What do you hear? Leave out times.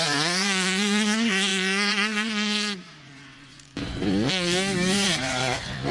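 Motocross dirt bike engine revving hard as it is ridden round a dirt track, its pitch climbing and falling again and again with the throttle and gear changes.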